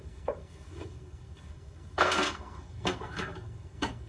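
Kitchen clatter of dishes and utensils: scattered knocks and clinks, with a louder short noisy burst about two seconds in, over a steady low hum.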